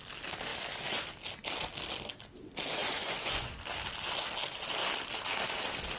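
Plastic packaging crinkling and rustling as a baby garment is unwrapped and unfolded by hand, in irregular rustles with a short pause about two and a half seconds in.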